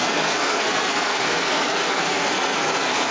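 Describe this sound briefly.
Cloud-forest waterfall cascading into a pool: a steady, even rush of falling water.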